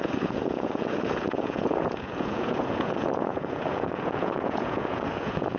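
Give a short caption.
Wind buffeting the microphone of a camera riding on a mountain bike descending a loose gravel track, with the constant crunch of tyres on gravel and irregular rattles and knocks from the bike going over bumps.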